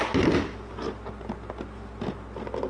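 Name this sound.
heat gun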